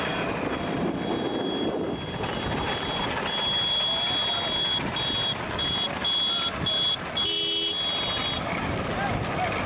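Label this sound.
vehicle horn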